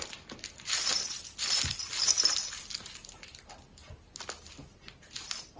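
A cat biting and clawing at a stuffed duck toy with a rough, fibrous body, making bursts of rustling and scratching in the first couple of seconds, then only light scratches and ticks as it stops.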